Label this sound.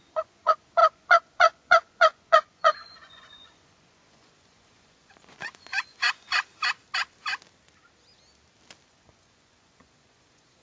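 turkey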